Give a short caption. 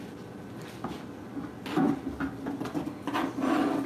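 Kitchen knife scraping diced apple off a plastic cutting board into a plastic jug of liquid.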